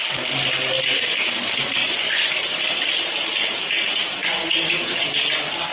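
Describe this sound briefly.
Cubes of tofu going into hot oil in a wok.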